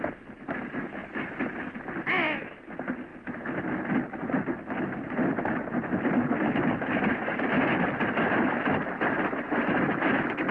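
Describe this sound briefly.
Galloping horses and a horse-drawn wagon rattling along.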